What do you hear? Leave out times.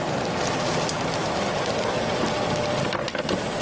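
Batter sizzling in a hot gukhwappang (chrysanthemum bread) mold, with a metal tool scraping and clicking against the pan.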